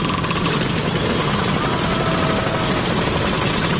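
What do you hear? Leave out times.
A long stream of Lambretta and Vespa scooters riding past one after another, their small engines running together in a steady, unbroken din.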